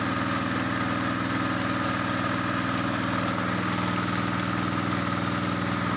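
Small boat engine running steadily at an even speed, a constant low hum without changes in pitch.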